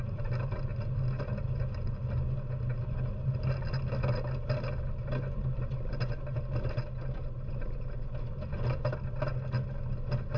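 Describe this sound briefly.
ATV engine running steadily as the ATV drives over a rough dirt track, picked up by a camera mounted on its front magnetic sweeper bar, with frequent short clicks and rattles over the low engine drone.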